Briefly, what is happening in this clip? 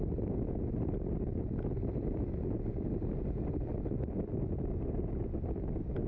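Motorcycle engine running at a steady cruise at about 50 km/h, under a heavy rush of riding wind on the microphone.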